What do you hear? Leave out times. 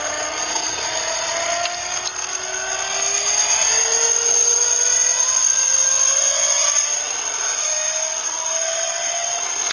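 Hand-cranked inertia starter of the type used to start the Zero fighter's engine, being wound up. Its flywheel whine rises steadily in pitch as it spins faster, with a steady high whistle above it.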